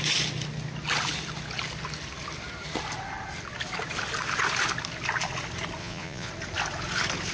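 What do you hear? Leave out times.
Canal water splashing, dripping and sloshing as a wet fishing net is hauled out of the water, with a few sharp splashes.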